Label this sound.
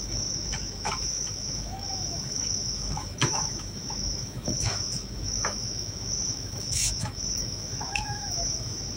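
cricket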